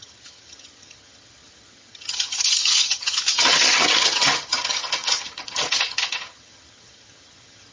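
A handful of plastic Zebra Z-Grip retractable ballpoint pens clattering and clicking against each other and the table as the bundle is set down and shuffled by hand. It starts about two seconds in, is loudest midway, and stops about two seconds before the end.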